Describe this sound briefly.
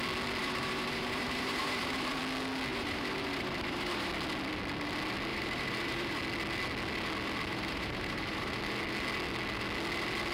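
Midwest Modified dirt-track race car's V8 engine heard from inside the car, very loud and near the limit of the recording.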